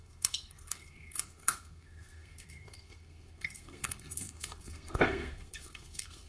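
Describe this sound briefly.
Roasted, salted sunflower seeds in the shell being cracked open and eaten close to the microphone.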